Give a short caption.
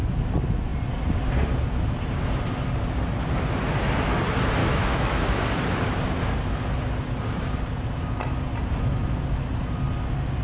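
Diesel semi-truck engine running low and steady as the tractor-trailer pulls slowly away, with wind on the microphone.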